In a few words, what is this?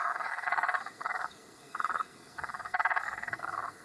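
frogs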